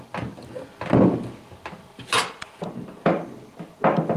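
Irregular knocks and metallic clinks of a steel carrier, screws and a hand tool being handled and fastened against the wooden frame of a bench seat. One clink rings out clearly about halfway through, and the loudest knock comes about a second in.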